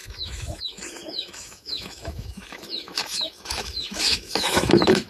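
Small birds chirping repeatedly in short falling notes while a calf sucks milk from a rubber nipple on a plastic bottle. A loud rustling, scuffing noise comes about four and a half seconds in.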